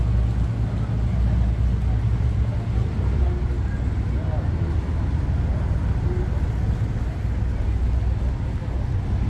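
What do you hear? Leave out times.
Diesel engines of a passenger ferry running close by as it manoeuvres at the dock: a steady low rumble that swells and eases now and then, with a murmur of voices over it.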